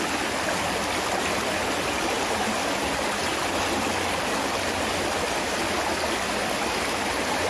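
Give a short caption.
Shallow stream running over rocks in a small riffle: a steady, even rush of water.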